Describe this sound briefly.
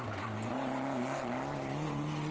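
Ford Sierra Cosworth Group A rally car's turbocharged YB four-cylinder engine at full throttle.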